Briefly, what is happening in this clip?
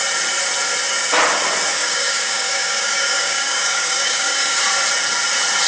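Water jet from a hose spraying and rinsing the outside of a stainless-steel grape press.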